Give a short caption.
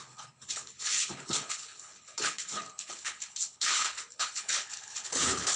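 Irregular clicks, knocks and scrapes from handling a window frame and building materials.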